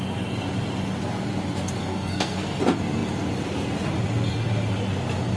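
Steady noise of a busy street-food kitchen around a large steel tawa of frying chicken: an even hiss over a constant low hum, with one brief louder sound about two and a half seconds in.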